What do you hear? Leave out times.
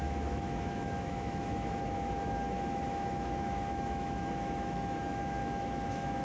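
Electric blower fan of an inflatable water slide running steadily as it inflates the slide: an even rush of air with a steady whine.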